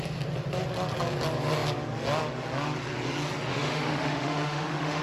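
Several four-cylinder dirt-track race cars running in a pack around the oval, engines at racing speed with their pitch rising and falling, most clearly about two seconds in.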